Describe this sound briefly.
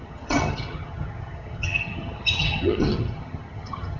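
Tennis ball being hit during a rally on a hard court.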